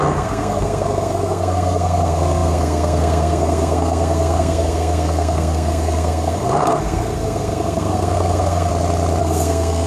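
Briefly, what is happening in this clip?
2013 Porsche Panamera GTS's 4.8-litre V8 cold-starting.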